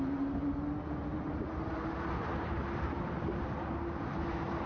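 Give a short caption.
Road traffic on the bridge roadway beside the sidewalk.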